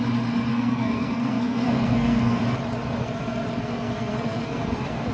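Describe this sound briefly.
Traeger pellet grill running during its startup.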